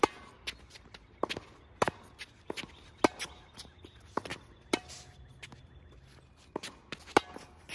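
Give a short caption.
Tennis volley rally.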